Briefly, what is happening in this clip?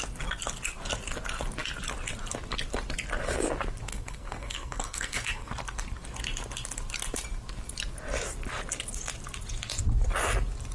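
Close-up crackling and cracking of spicy crayfish shells being pulled apart by hand, with chewing in between.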